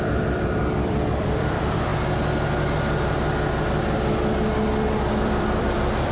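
Ship's engine-room noise: running diesel machinery gives a steady, fast-pulsing low rumble with a few steady hum tones over a wide hiss.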